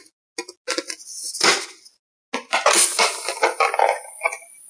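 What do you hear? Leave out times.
Rubber balloon full of slime being squeezed and handled, giving irregular crackly rubbing sounds in short bursts.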